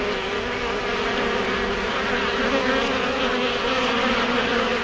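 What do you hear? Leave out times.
A cast swarm of honeybees buzzing steadily at a top-bar hive entrance as the colony settles into its new hive, with workers fanning their wings at the entrance.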